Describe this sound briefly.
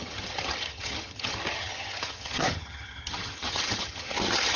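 Plastic bubble-wrap packaging crinkling and rustling as it is cut and torn open with scissors.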